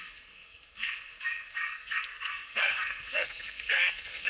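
Hunting dogs yelping and whining in short, high-pitched cries, which become louder and sharper from about halfway through.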